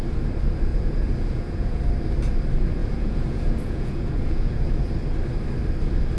Ismaning, Germany - S Bahn
S Bahn, Line 8
6 May 2014